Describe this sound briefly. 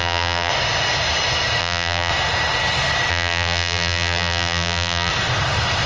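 Airbus A320's twin IAE V2500 turbofan engines running at takeoff power through the takeoff roll.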